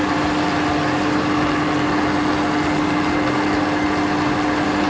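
Electric blender running steadily, its motor giving a constant hum as it whips cake batter.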